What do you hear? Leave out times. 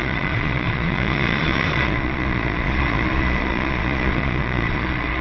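Paragliding variometer beeping: short single beeps whose pitch steps up and down as the climb rate changes.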